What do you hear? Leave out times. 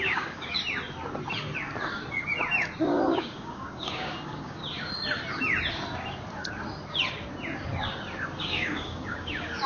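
Many small birds chirping in the surrounding forest.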